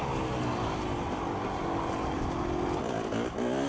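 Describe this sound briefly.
KTM 250SX two-stroke dirt bike engine revving hard.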